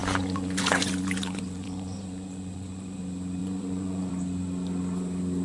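Shallow water splashing and trickling for about two seconds, then settling into a steady low hum.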